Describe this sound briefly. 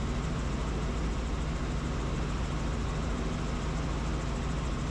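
Helicopter in flight: a steady, unchanging drone of the engine and rotor, with a low hum under a loud even hiss.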